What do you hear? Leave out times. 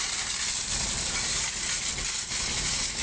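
Steel shovels scraping and digging into loose river pebbles, the gravel rattling and crunching continuously, over the low steady hum of an engine running.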